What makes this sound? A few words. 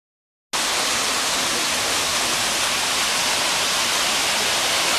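water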